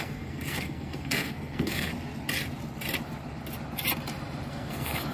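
A cement mixer's engine runs with a steady drone, and short scrapes come on top of it every half second to a second, from concrete being worked.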